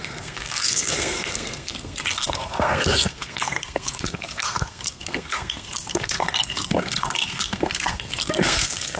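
Close-up mouth sounds of a tongue licking orange juice off a glass plate: a dense run of wet clicks and smacks.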